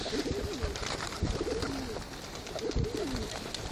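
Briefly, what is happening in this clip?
Fancy pigeons cooing.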